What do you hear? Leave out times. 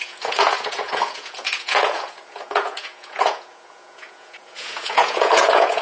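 Ice cubes knocked out of plastic ice-cube trays, clattering and rattling into a small plastic ice chest onto blue ice packs, in two bursts of sharp knocks.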